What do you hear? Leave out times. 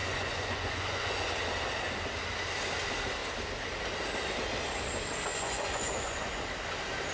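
Amtrak Coast Starlight's diesel locomotive sounding its horn as it approaches.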